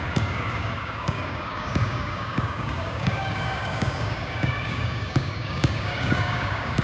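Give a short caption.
Basketball dribbled on a hardwood gym floor, including between-the-legs dribbles.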